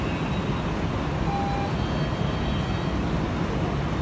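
Steady street traffic noise: a dense, even rumble of passing vehicles, with a short high tone about one and a half seconds in.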